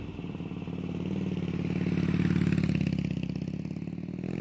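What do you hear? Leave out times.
Harley-Davidson V-twin motorcycle engine running and revving.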